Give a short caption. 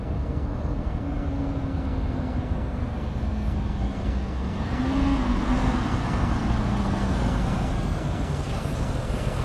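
Heavy diesel semi-trucks hauling loads of lumber driving past in traffic, their engines pulling and shifting, with the pitch rising and falling.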